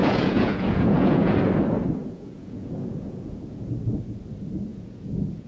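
Thunder: a loud crash lasting about two seconds, then dying down into a low rumble.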